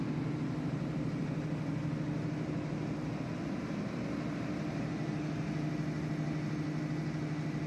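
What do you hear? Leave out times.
Tsuzumi TDG-250 kVA silent-type diesel generator set, its six-cylinder turbocharged diesel engine running steadily inside the soundproof canopy with a constant low hum.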